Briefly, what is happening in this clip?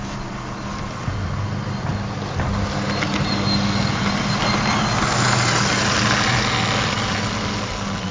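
00 gauge model diesel locomotives running on the track.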